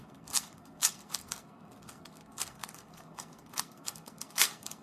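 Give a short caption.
Plastic 3x3 speedcube being turned fast by hand.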